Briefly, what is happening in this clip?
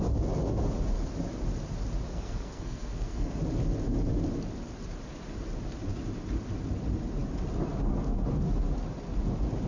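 Thunderstorm.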